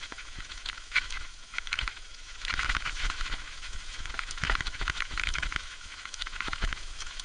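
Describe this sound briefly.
Mountain bike rolling over rough, grassy ground.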